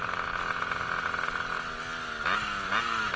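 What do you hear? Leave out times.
Ported two-stroke half-breed motorized-bicycle engine without a reed valve, running while riding.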